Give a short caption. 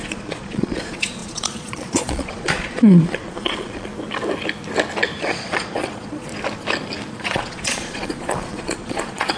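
Close-miked eating: wet chewing and small crunches throughout.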